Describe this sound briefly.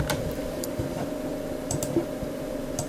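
Scattered faint clicks and taps of a computer mouse and keyboard, some single and some in quick runs, over a steady low hum.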